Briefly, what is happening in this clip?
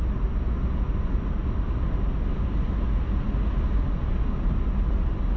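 Steady road and engine noise of a car driving, heaviest at the low end.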